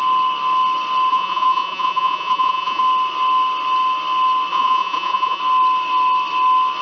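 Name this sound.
whine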